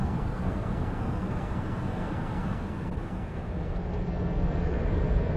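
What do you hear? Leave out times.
Road and engine noise inside a truck's cab while driving on a highway.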